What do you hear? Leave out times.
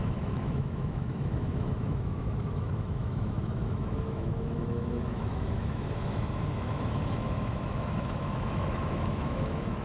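Motorcycle engine running on the move, its pitch rising and falling several times as it accelerates and eases off, over a steady rush of wind noise.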